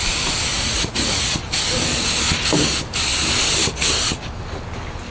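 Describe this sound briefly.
HVLP spray gun hissing as it sprays black acrylic enamel onto steel wheels.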